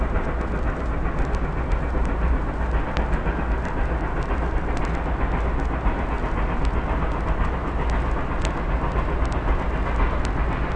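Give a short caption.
Train running on the rails behind a steam locomotive: a steady rumble with rail clatter. It is a field recording played back from a vinyl LP, with scattered surface clicks.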